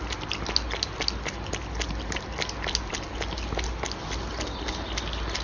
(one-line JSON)
{"title": "Purkyňova, Hodonín, Česko - Cat drinks watter", "date": "2020-04-18 12:31:00", "latitude": "48.86", "longitude": "17.14", "altitude": "175", "timezone": "Europe/Prague"}